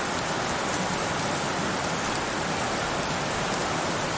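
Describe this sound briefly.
Steady rain sound, an even hiss with no pauses or changes in level.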